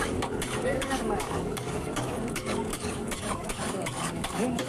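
Flat metal spatula scraping and chopping pav bhaji across a large flat iron griddle (tawa), in quick repeated scrapes and taps, over the sizzle of the bhaji cooking on the hot griddle.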